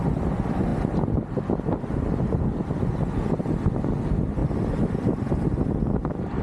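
Wind buffeting the microphone during a bicycle ride: a steady, low, fluttering rumble.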